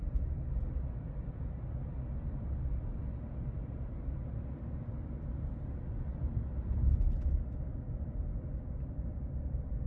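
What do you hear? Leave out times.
Road and tyre noise heard inside the cabin of a 2018 Tesla Model 3 cruising at about 40 mph: a steady low rumble that swells briefly a few times, with no whistle or whine in it.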